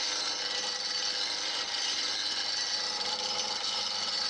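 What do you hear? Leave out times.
Wood lathe running with a turning chisel cutting into a long spinning wooden blank, a steady scraping of wood over the machine's running. The blank is still faceted, and the cut is knocking off its corners to round it.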